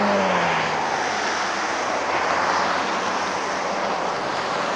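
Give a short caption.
Long double-stack freight train rolling downgrade, a steady rushing of steel wheels on rail that swells and eases slowly.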